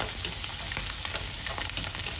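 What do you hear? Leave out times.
Minced garlic sizzling in hot oil in a wok, a steady hiss with frequent sharp crackles, while a spatula stirs it through the pan.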